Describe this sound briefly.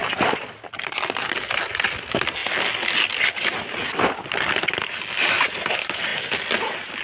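Cauliflower plant being handled and cut by hand: its big leaves rustle and crackle and the stem crunches under a small knife.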